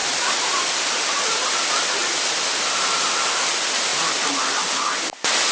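Steady background hiss of recording noise with faint, indistinct sounds under it. A sharp click and a brief dropout in the audio come near the end.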